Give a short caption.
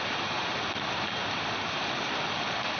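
Steady rain falling into a shallow puddle, raising bubbles and rings on the water, with a few sharp ticks of single drops standing out.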